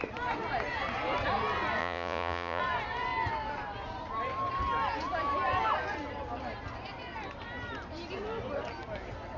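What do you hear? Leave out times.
Spectators and players shouting and cheering, many voices overlapping without a break, over a steady low rumble.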